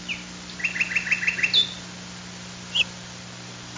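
Small songbird chirping: a single chirp, then a quick run of about six chirps, a higher note, and one more chirp about three seconds in.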